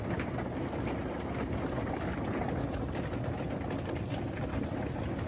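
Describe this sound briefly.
Thunderstorm hail with rain falling steadily on a pickup truck and gravel ground: a dense, even hiss sprinkled with many small sharp ticks of hailstones striking.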